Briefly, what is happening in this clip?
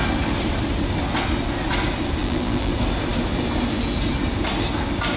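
Bangladesh Railway intercity passenger coaches rolling past on the track: a steady rumble of wheels on rail, broken by irregular sharp clicks and knocks as the wheels cross rail joints.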